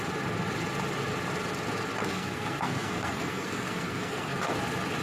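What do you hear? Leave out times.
Wooden spatula stirring paneer and vegetables in a non-stick pan, knocking and scraping on the pan a handful of times over a steady mechanical hum.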